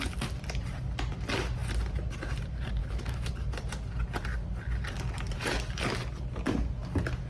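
A cardboard box of gallon freezer bags handled on a tabletop: scattered taps, clicks and rustles as it is picked up and set down, with a few louder scrapes about one and a half seconds in and again around five and a half to six and a half seconds in. A steady low hum runs underneath.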